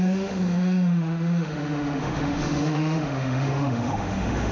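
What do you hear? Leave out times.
Rotax DD2 racing kart's 125 cc two-stroke engine running at race revs, its pitch holding.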